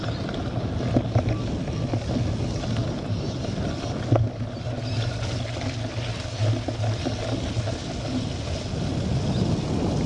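Cyclocross bike being ridden over muddy grass: a steady rumble of tyres and frame rattle over the rough ground, mixed with wind on the camera's microphone, and a couple of sharp knocks from the bike.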